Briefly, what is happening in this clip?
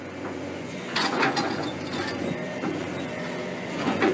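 Excavator engine running steadily while a Zato Cayman 20R hydraulic shear cuts scrap steel. About five loud metallic crunches come as the jaws bite through the metal.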